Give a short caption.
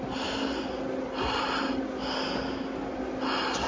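Heavy breathing through a firefighter's SCBA face mask and regulator during a long stair climb.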